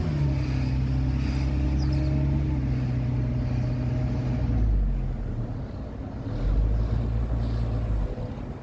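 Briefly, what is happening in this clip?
Car engine and road noise heard from inside a moving car.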